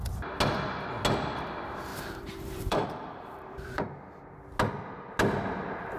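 Six sharp hammer blows on the steel steering knuckle of a GMT400 Chevy truck, shocking the ball joint stud loose from its tapered seat in the knuckle. Some blows leave a brief metallic ring.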